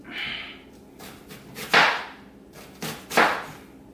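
Chef's knife slicing through a red onion and knocking on the cutting board: a brief crisp cut near the start, then three sharp knocks in the second half, the first and last the loudest.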